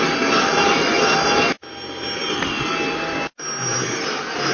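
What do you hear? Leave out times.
Stick vacuum cleaner running over a rug: a steady motor whine over suction noise.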